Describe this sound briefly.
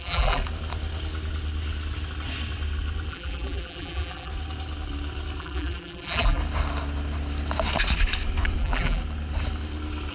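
Sport motorcycle engine idling steadily.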